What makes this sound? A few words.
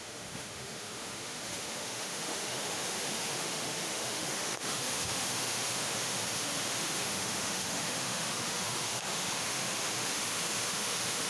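stream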